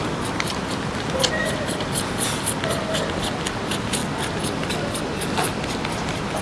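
Grown kitten suckling at its mother cat's teat: faint, irregular wet clicks and smacks, several a second.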